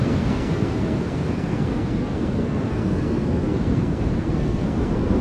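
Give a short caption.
Steady wind buffeting the microphone over the continuous rush of ocean surf.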